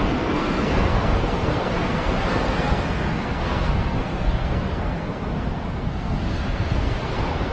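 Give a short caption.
Ocean surf breaking and washing up the sand in a steady rush, with wind buffeting the microphone.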